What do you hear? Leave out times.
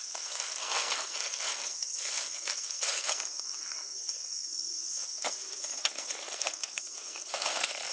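Aluminium foil crinkling and crackling in a dense run of small crackles as hands fold and press it around a large wrapped fish.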